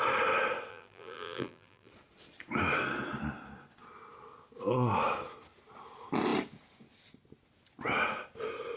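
A man breathing hard through an open mouth in a series of breathy exhalations, with a groaned "oh" about four and a half seconds in and one short, sharp burst of breath a little later. It is his reaction to the burning of a super-hot chili pepper in his mouth.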